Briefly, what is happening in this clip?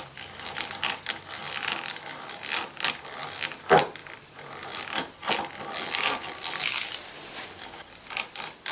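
Hand-cranked drill boring through a clamped stack of thin wooden plates: irregular scraping and crackling as the bit cuts the wood.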